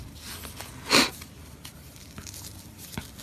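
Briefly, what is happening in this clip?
Tape being pulled off the roll as it is wrapped around a thumb.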